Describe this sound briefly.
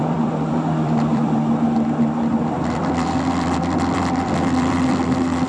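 Jet ski engine running at speed, a steady whining drone.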